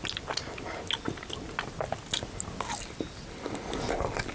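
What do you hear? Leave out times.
Close-miked biting and chewing of crunchy, saucy chicken wings: many sharp crackling crunches of the breading, with wet chewing between bites.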